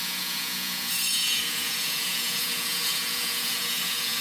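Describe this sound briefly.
Shop-made belt sander running, its abrasive belt grinding the cutting edge of a steel lawnmower blade. A steady grinding hiss over the motor's hum, with a few brief louder surges.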